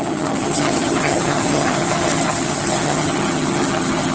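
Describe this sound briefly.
Caterpillar 330B hydraulic excavator's diesel engine running steadily under load as it works its demolition bucket and thumb against a brick wall, with a few sharp knocks of brick and debris being struck and falling.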